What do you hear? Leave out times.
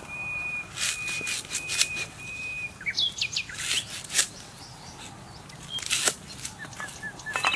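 A cleaver-style kitchen knife chopping lemongrass on a wooden chopping block, giving sharp knocks at irregular intervals, with birds chirping and trilling in the background.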